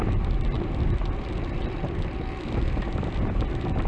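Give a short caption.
Wind rumbling on a bicycle-mounted camera's microphone at riding speed, mixed with steady tyre and road noise, with a few small knocks from road bumps.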